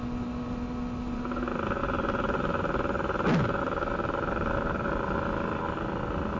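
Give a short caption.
Motorcycle engines running at a steady cruising speed with wind rush.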